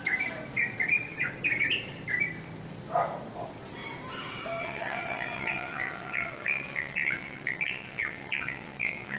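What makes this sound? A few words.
rooster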